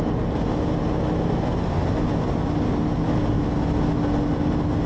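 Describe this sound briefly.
Motorcycle engine running steadily at highway cruising speed, with wind and road noise. The drone holds an even pitch throughout, with no gear changes or revving.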